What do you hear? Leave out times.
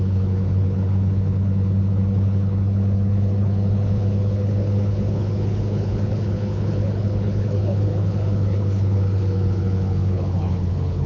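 A vehicle's engine running at a steady cruise as it drives along the road, a constant low drone.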